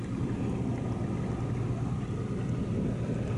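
Steady low drone of a Ro-Ro passenger ferry's engines heard across the water, an even hum with no change in pitch.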